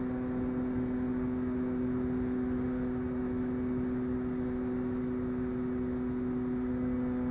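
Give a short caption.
Mini Talon's brushless electric motor and pusher propeller at steady cruise throttle, heard from the onboard camera as a faint, steady hum with several held tones.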